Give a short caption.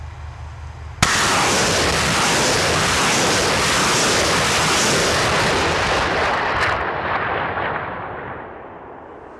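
M-92 Vulkan multiple rocket launcher firing a salvo of 128 mm rockets. A low steady hum.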